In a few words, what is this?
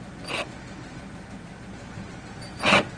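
handling noise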